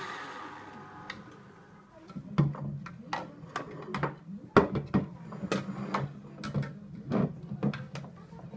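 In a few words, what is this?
juicer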